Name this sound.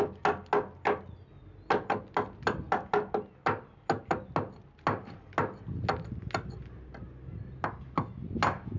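hammer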